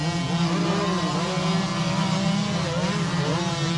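Several small youth dirt bike engines revving at once, pitch rising and dipping over and over as they labour up a steep, rutted climb.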